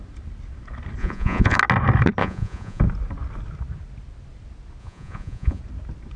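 Handling noise in a kayak as a caught bass is held and moved about: rustling and knocks, loudest for about a second around one and a half seconds in, then fainter scattered ticks.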